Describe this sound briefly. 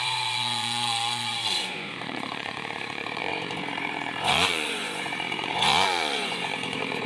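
Large two-stroke chainsaw making the felling back cut in a mahogany trunk, the engine running steadily under load.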